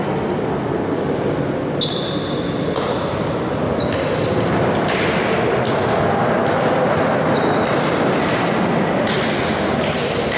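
Echoing sports-hall hubbub of many people moving and talking at once, with several short high sneaker squeaks on the court floor.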